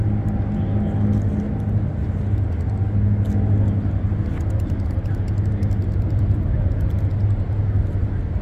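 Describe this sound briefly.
Steady low hum of city traffic, with an engine running nearby.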